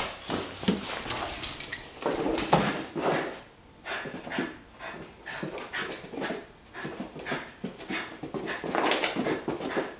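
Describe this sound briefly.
Corgi-mix dog whining and panting in excitement while chasing and sniffing after a pet rabbit, mixed with many short knocks and scrabbles.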